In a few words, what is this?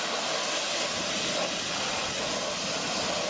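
pressure washer spray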